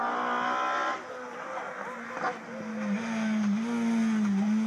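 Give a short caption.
BMW E30 M3 rally car driving hard on a stage, its engine revs rising and falling through gear changes.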